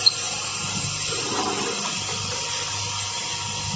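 Steady hissing noise of running packaging machinery, with a single sharp click about a quarter second in.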